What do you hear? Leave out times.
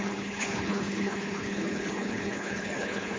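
Chamber vacuum packing machine pumping the air out of its closed chamber around a food bag. The vacuum pump runs with a steady hum and hiss.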